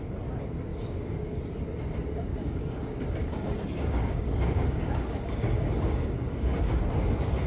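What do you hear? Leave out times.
R179 subway train running through the tunnel.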